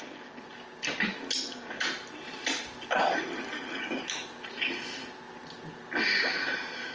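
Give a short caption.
Crispy fried chicken being torn apart by hand and chewed close to the microphone: crackling crunches and wet chewing sounds.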